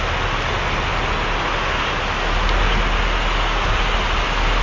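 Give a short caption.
Wind on the microphone over the low rumble of a 2005 Honda Pilot's V6 crawling slowly off-road.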